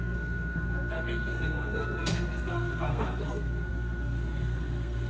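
Cryotherapy cabin running with its chamber at about −165 °C: a steady low machine drone, with a thin steady high tone that stops about five seconds in. A single sharp click comes a little after two seconds.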